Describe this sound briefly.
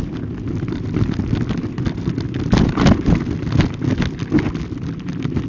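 Loud, continuous rumbling and crackling noise with many sharp knocks, from a camera carried along a forest path: wind buffeting and handling noise on its microphone.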